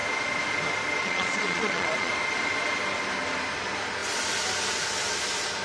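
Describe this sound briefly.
Vacuum frying machine running.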